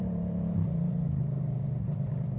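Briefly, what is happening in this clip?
2017 Yamaha MT-07's parallel-twin engine through an Akrapovic titanium exhaust with the dB killer removed, running under way at fairly steady revs. Its pitch steps up and down several times as the throttle or gear changes.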